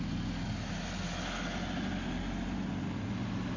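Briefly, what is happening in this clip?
Porsche Cayman's flat-six engine revving again and again as it creeps along in traffic, its pitch swinging up and down with each press of the throttle.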